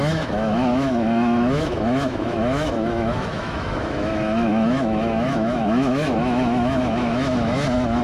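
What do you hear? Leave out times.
Several racing engines running at once, revving up and down so their pitch rises and falls continually.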